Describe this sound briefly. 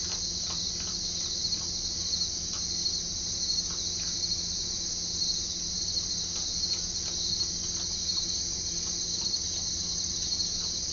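Steady, high-pitched chorus of night insects.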